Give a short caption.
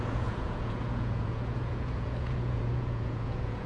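Street traffic: a steady low rumble of vehicles.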